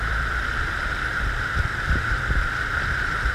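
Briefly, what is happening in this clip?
Steady rush of a shallow river's flowing water.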